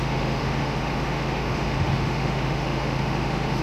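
Steady background noise: an even hiss with a low, constant hum underneath, unchanging throughout.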